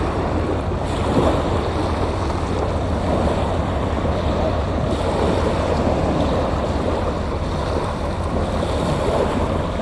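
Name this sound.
waves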